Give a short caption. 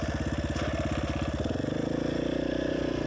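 Motorcycle engine running under way at a mostly steady pitch.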